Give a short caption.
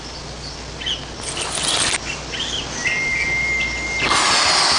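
Outdoor ambience with scattered bird chirps and a held whistle-like tone over a low hum, after a brief silence.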